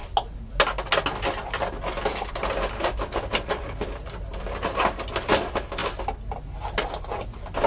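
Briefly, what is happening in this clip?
Irregular clicks, knocks and rustling of objects being handled.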